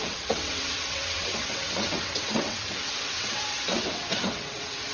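Fermented shrimp and onions sizzling in oil in an aluminium wok, with a metal spatula scraping and knocking against the pan now and then as the mixture is stirred.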